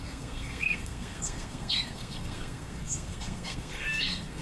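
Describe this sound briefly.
Many short, high chirping calls, scattered and overlapping, over a steady low rumble.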